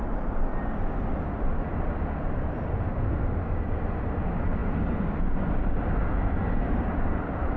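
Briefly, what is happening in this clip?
Boeing 757 freighter's jet engines running, with a steady high whine over a broad roar.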